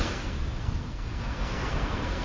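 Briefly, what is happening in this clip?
Small waves washing onto a sandy beach.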